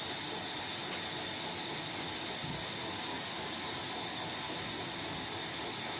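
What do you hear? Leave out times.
Large sawmill band saw running steadily while a teak log is fed through its blade, an even, unbroken loud hiss of the blade cutting through wood.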